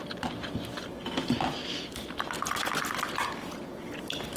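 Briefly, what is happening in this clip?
A person chewing a mouthful of hot Cheetos pancake close to the microphone.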